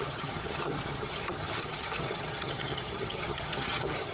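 Kitchen knife cutting slowly through the crisp fried breadcrumb crust of a chicken Kiev cutlet on a wooden board. Faint crackling runs through the cut, with three sharp cracks: one about a second in, one half a second later, and the last near the end as the blade cuts through.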